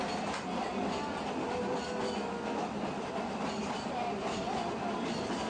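Vintage wooden trolley car running along the track, heard from inside the car: a steady rumble of wheels on rail with irregular clicks over the rail joints and the rattle of the car body.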